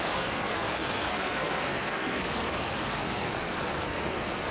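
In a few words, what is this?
surf and wind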